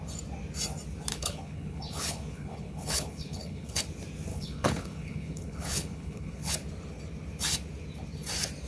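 Potato being peeled and sliced against an upright boti blade: faint, short scraping cuts about once a second.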